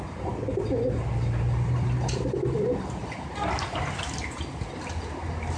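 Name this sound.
pigeon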